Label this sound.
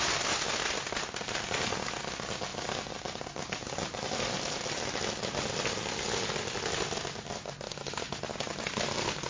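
firecrackers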